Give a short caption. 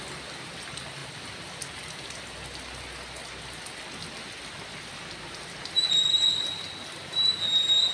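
Steady rain falling on a wet road.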